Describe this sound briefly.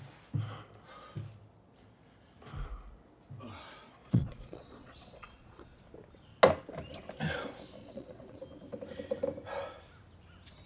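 Scattered knocks and rustles.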